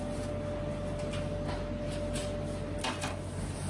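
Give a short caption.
Steady hum of bakery equipment.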